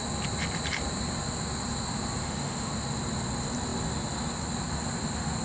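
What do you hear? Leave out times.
Small clicks and taps of hand wiring work at the contactor terminals in a condensing unit's control panel.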